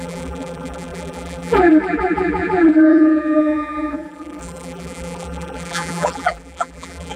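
A loud horn blast about one and a half seconds in: its pitch wavers and drops at first, then holds one steady note for about three seconds before cutting off, over a steady low hum. A few sharp knocks follow near the end.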